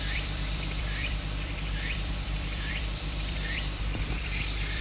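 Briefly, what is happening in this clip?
Insects calling.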